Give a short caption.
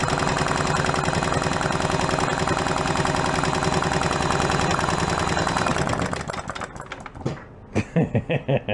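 A cordless drill spins the crankshaft of an antique single-cylinder Briggs & Stratton engine with its cylinder head off, so there is no compression, and the engine turns over with a fast steady rhythm.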